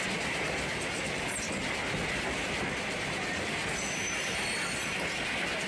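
Steady running noise of a railway carriage's wheels on the rails, heard close at the coupling end of the moving car. Faint, brief, high wheel squeals come about three and a half seconds in.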